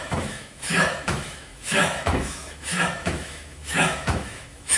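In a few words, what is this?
breathing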